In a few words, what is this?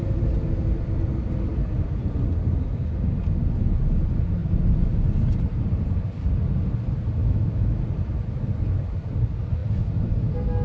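car interior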